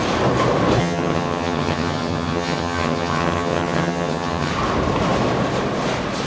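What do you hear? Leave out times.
Bowling alley din.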